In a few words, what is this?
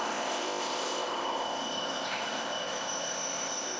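forging machinery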